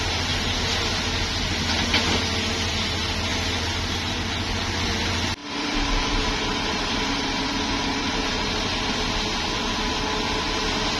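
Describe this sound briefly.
Bulldozer's diesel engine running steadily with a constant hiss over a low drone.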